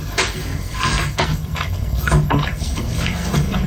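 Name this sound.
chewing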